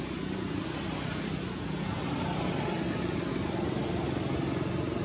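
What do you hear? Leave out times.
Steady outdoor background of motor traffic, a low engine drone that slowly rises and falls under a haze of noise.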